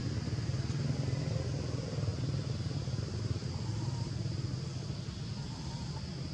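Steady low rumble of a running motor, with a steady high-pitched hiss over it.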